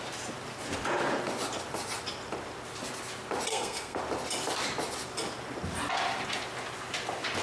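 Short, scattered scratching and rustling of paper: a felt-tip marker writing figures on a flip-chart pad and a long paper strip being handled, with several brief bursts over a low room hum.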